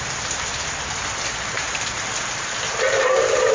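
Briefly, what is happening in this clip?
Steady rain falling on roofs and a wet lane.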